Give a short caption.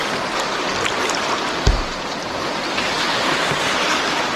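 Fast river water rushing and splashing around a whitewater kayak, with the paddle blades dipping and splashing in the current. A few dull knocks break through now and then.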